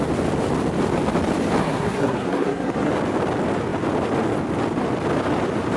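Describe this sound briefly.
Steady rush of wind and running noise from a moving passenger train, with wind buffeting the microphone held out of the carriage window.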